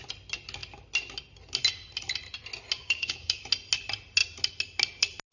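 Metal spoons clinking rapidly and irregularly against glass as salt is scooped and stirred into water in a glass jar, with a brief break near the end.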